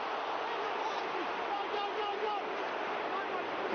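Large stadium crowd shouting steadily, many voices at once, with a voice calling "go" about halfway through.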